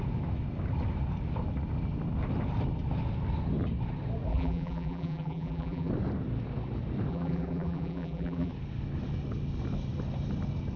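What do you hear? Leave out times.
Grass-fire rig's engine running steadily as the truck creeps along the fire line, with wind buffeting the hood-mounted microphone.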